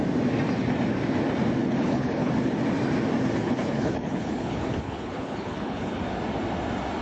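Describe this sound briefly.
Coaches of an express train passing at speed, a loud steady rolling rumble with wheel clatter.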